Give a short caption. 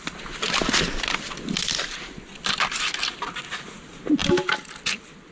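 Firewood being handled and broken up: a dense rustle and crackle of dry branches.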